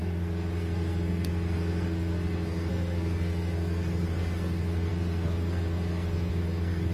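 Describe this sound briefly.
Motorboat engine running steadily at cruising speed, an unchanging low hum.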